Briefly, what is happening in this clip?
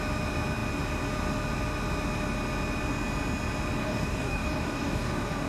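Helicopter in steady flight: the turbine's constant high whine over the even rush of engine and rotor noise, with no change in pitch.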